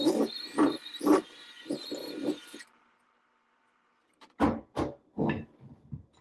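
Electric hand mixer running with uneven low thumps as its beaters work through thick, stiff dough in a bowl; the motor cuts off about two and a half seconds in. Then a quick run of loud knocks and clunks as the mixer and bowl are handled.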